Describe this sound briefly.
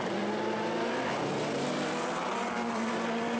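Autocross buggy engine revving hard, its pitch repeatedly climbing and dropping back with throttle and gear changes through the dirt corners.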